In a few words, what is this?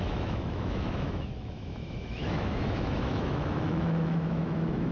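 RC airplane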